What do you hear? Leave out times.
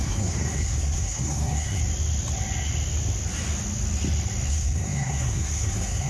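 Outdoor ambience: a steady high insect drone over a low rumble.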